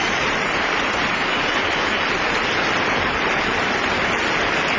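Large theatre audience applauding, a steady, even wash of clapping.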